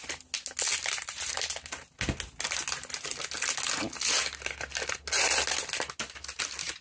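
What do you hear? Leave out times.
Foil wrapper of a Disney Lorcana booster pack crinkling and tearing in repeated bursts of rustling as the pack is torn open and handled.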